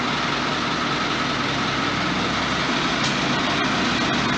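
Diesel engine of a new 80-horsepower Ford 5880 tractor idling steadily just after starting.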